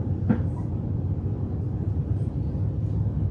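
Steady low rumble of background machinery, with one faint click a little under half a second in.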